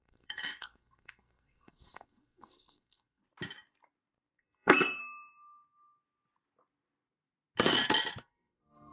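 Crunching bites and chewing of food, in a few separate bursts, with one sharp clink of tableware about four and a half seconds in that rings briefly.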